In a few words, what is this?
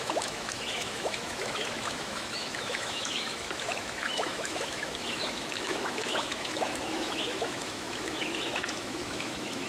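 river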